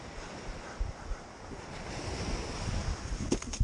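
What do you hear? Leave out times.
Small waves breaking and washing up a sandy beach, with wind buffeting the microphone.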